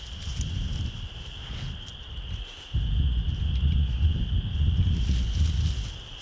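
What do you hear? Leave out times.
Steady high-pitched chorus of calling insects.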